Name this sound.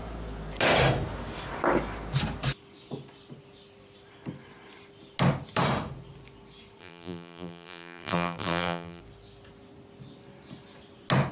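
hand plane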